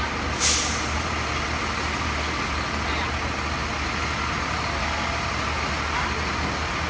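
Diesel engines of parked fire trucks idling with a steady low drone. A short burst of air hiss about half a second in, like an air-brake release.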